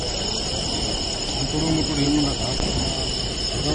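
Steady high-pitched insect chirring, with faint voices talking in the background around the middle and a single sharp click just before three seconds in.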